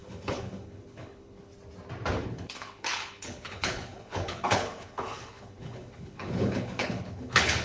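Thin sheet-metal back panel and parts inside an Electrolux tumble dryer being handled: irregular knocks, scrapes and rattles of metal, with the loudest knock near the end.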